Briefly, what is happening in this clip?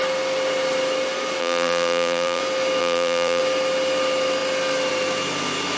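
Small job-site table saw ripping thin strips of ash and walnut, its motor whining steadily.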